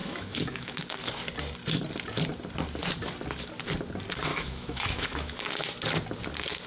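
Thick mashed potato slime being stretched and squeezed by hand, giving off a run of irregular sharp crackles and pops: the slime's sizzles.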